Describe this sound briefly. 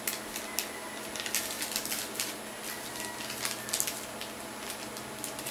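Clear plastic packaging bag crinkling and crackling in irregular bursts as hands handle and open it, over a steady low hum.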